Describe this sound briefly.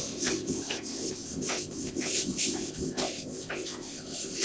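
Board eraser wiping chalk off a chalkboard: a faint run of short, repeated rubbing strokes.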